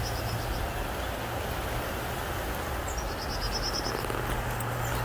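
Outdoor ambience: a steady low hum under a faint hiss, with a high, rapidly pulsed trill from an insect, frog or bird near the start and again for about a second around three seconds in.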